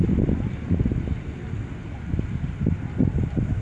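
Wind buffeting the microphone: a low rumble that rises and falls in gusts.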